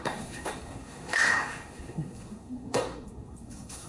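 Small spice jar being handled and opened: a few light clicks, then one louder, sharper sound about one and a half seconds in, and another click near three seconds.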